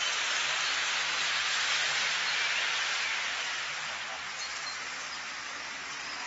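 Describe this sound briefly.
Gentle ocean waves lapping and washing over a shallow sandy beach.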